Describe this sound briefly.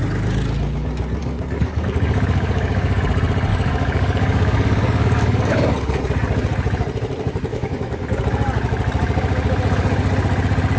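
Motorcycle engine running under way, heard from the rider's seat.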